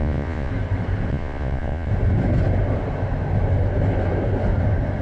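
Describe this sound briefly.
A moving passenger train rumbling along the track, heard from on board.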